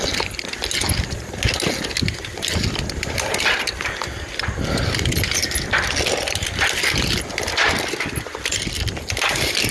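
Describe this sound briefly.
Metal climbing hardware clinking and clanking in irregular clicks as a climber moves on a steel tower, over an uneven low rumble.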